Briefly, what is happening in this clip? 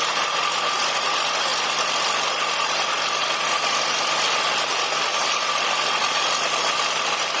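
Borewell drilling rig running steadily: a constant engine and machinery drone with a steady high whine over it.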